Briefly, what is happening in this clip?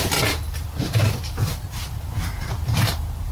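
Steel charcoal retort canister being tipped off its burn box and turned over by hand: a string of about eight metal knocks and scrapes.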